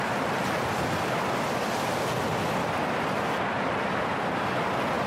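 Ocean surf washing onto a beach, a steady rush of breaking water with no separate wave crashes standing out.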